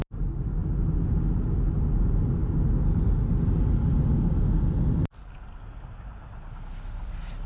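Steady low rumble of a car on the move, the road and engine noise of driving. It comes in edited clips with abrupt cuts: loud for about five seconds, then quieter after a cut.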